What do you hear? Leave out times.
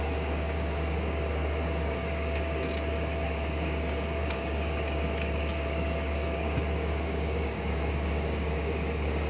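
Cabin noise of a single-engine turboprop running while the aircraft taxis.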